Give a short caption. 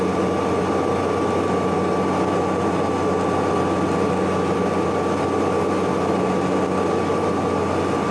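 Cabin noise of a Saab 340B twin turboprop (General Electric CT7 engines with propellers) in flight on descent: a steady engine and propeller drone with an airflow hiss.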